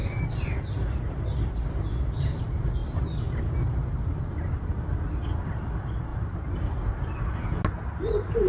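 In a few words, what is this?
bird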